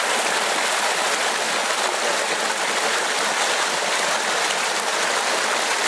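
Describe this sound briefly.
Small creek rushing and splashing over rocks, a loud steady rush of water.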